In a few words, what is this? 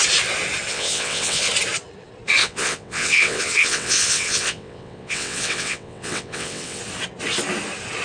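compressed air can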